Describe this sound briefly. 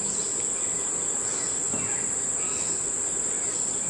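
Steady, high-pitched insect chorus.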